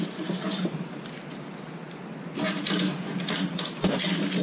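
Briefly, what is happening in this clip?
Hands working plastic dash trim pieces: several short bursts of scraping and rustling.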